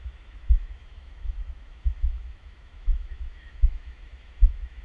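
Low thuds of walking footsteps jarring a carried camera, about one step every 0.8 seconds, over a faint steady hiss.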